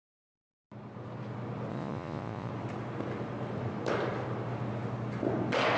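Silent for about a second, then the steady hum and room noise of an indoor baseball practice facility. Two sharp knocks of a baseball being hit and fielded come about three and a half and five and a half seconds in, the second one louder and echoing.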